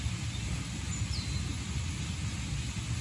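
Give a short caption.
Outdoor ambience dominated by a steady, fluctuating low rumble of wind on the microphone, with a couple of faint, short, falling bird chirps.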